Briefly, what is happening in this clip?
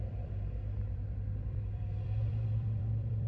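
Heavy diesel machinery running.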